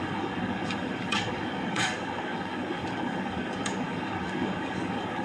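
Two sharp clicks, about a second and three-quarters in and half a second apart, the second louder, over a steady low background hiss; a faint tick follows near the end.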